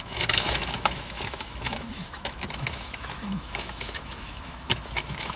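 Close-up chewing of a mouthful of spicy chicken sandwich: wet mouth clicks and crackles, busiest in the first second, with a couple of brief low hums.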